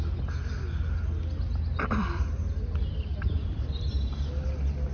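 Outdoor park ambience dominated by a steady low rumble of wind on the microphone. There is one sharp click about two seconds in, and faint bird calls later on.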